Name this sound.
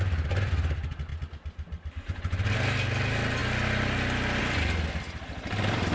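ATV engine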